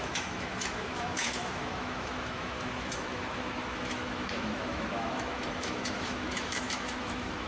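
Scattered sharp metal clicks and taps from hands fitting bolts and parts to a stainless-steel roller conveyor frame, bunched in two clusters, over a steady background hum.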